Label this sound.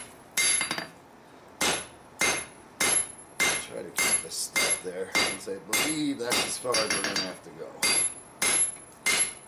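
hammer on anvil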